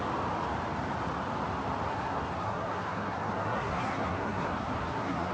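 Steady low rumble and hiss of background noise, even in level throughout, with no distinct events.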